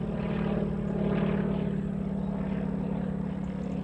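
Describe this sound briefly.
Yak-52's nine-cylinder M-14P radial engine and propeller droning in flight at a steady pitch, fading gradually as the aircraft pulls away.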